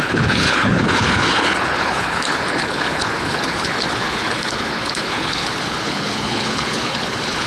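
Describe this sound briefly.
Steady rushing street noise of wind and traffic, with a Mercedes-Benz city bus driving slowly through a junction, its engine faint beneath.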